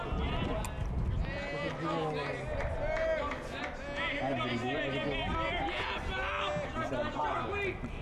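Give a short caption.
Several distant voices talking and calling out over one another: chatter from players in the dugout and spectators around a baseball field.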